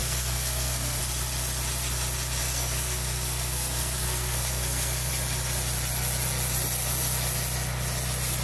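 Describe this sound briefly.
Pulsed laser cleaning machine running as it strips paint and rust from a cast-iron gear case.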